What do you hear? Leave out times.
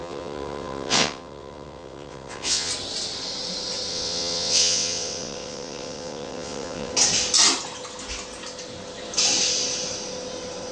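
M7 railcar toilet.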